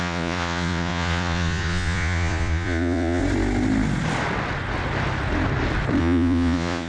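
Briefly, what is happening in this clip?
Motocross dirt bike engine, heard close up from the rider's helmet camera, revving up and falling back over and over as the rider accelerates along the track and rolls off the throttle.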